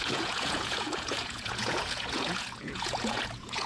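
Water splashing and sloshing against a small fishing boat, a run of short irregular splashes over a steady low hum.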